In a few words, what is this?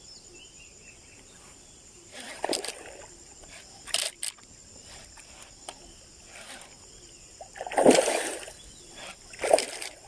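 lure splash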